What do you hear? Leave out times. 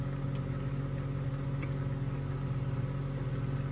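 Steady low motor hum running without change.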